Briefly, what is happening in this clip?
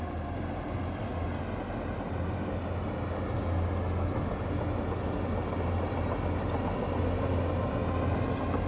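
Diesel engine of heavy earthmoving machinery running, its pitch slowly rising and falling.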